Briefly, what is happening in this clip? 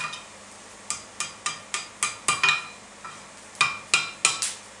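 Hand hammer striking red-hot steel on the anvil horn to bend a scroll, each blow ringing off the anvil.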